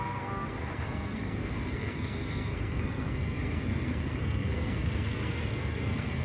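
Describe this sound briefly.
Road vehicle.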